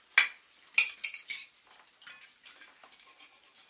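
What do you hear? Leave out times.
Cutlery and china plates clinking and clattering: irregular light clinks, a few at a time.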